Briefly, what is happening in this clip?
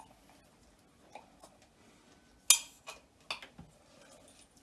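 Small hard objects handled on a countertop: scattered light clicks and clinks.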